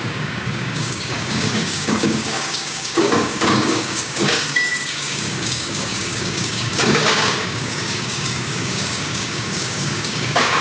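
Broth simmering in a steel pot with a steady noisy bubbling, broken several times by louder splashes as pieces of fried milkfish are dropped into the liquid by hand.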